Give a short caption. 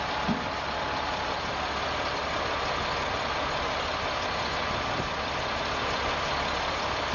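Caterpillar 3126 inline-six turbo diesel in a Sterling dump truck running at raised speed.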